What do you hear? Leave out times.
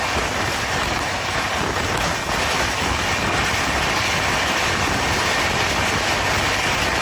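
Express train running at speed, heard from an open coach door: a steady rolling noise of the wheels on the rails, slowly getting louder.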